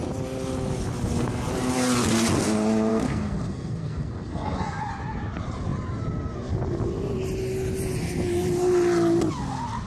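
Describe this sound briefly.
Drift cars sliding through the corner in tandem, engines revving hard with the pitch climbing and swinging up and down, and tyres squealing.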